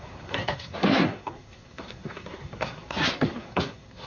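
A heavy book being handled: a loud thunk about a second in, then rustling and a few sharper knocks as it is moved and opened.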